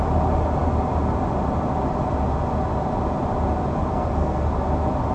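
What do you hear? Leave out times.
Steady rushing of air and engine hum on the flight deck of an Embraer 175 airliner in flight, with a low, even drone underneath.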